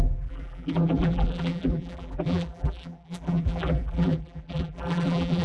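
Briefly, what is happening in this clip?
A large rigid sheet being worked into a tight opening in wooden stud framing: irregular knocks and thuds as it bumps the studs, with stretches of scraping as it is shoved and slid.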